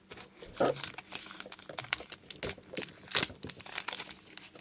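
Wrapper of a Topps WWE Heritage trading-card pack being torn open and crinkled by hand, an irregular crackling rustle starting about a third of a second in.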